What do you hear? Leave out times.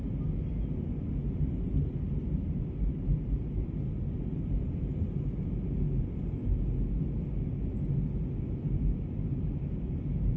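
Steady low rumble of a jet airliner's engines and rushing air, heard inside the passenger cabin during the descent to land.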